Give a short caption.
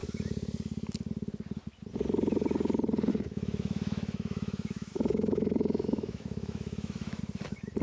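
Cheetah purring steadily, a fast low rumbling pulse that alternates between louder and softer phases.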